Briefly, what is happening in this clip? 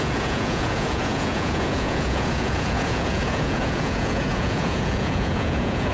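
Freight cars of a long mixed freight train rolling past close by: a loud, steady noise of steel wheels on rail.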